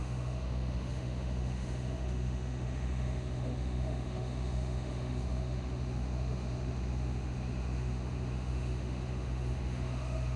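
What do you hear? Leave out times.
A steady low machine hum.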